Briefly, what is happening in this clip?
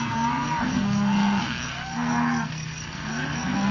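A herd of cattle mooing over and over, many overlapping long calls one after another as the herd is driven along, with a steady low drone underneath.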